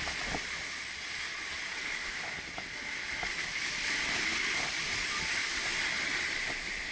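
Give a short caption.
Snowboard sliding and carving down a snow slope: a steady hiss of the board on the snow, mixed with wind on the microphone, swelling at times.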